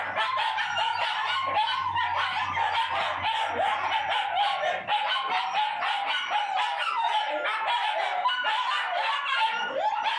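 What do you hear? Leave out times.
A litter of puppies barking and yipping nonstop, many high-pitched cries overlapping with no break.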